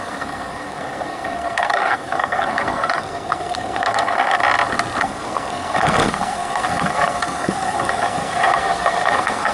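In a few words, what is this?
model train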